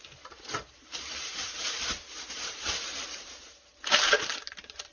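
Crinkling of plastic packaging as items are handled, in irregular stretches, with a louder crinkle about four seconds in.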